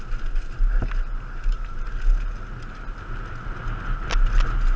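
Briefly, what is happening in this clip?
Downhill mountain bike on a rough dirt singletrack, heard from a helmet-mounted camera.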